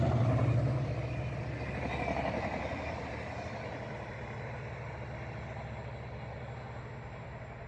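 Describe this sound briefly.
Locomotive-hauled passenger train passing through the station.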